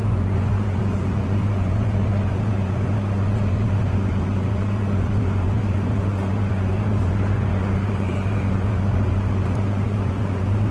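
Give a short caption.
Steady low background hum that stays unchanged throughout, with no regular ticking from the watch.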